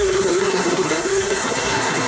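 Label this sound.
pressure washer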